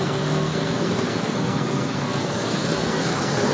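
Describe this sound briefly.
Steady road traffic noise with a faint low engine hum.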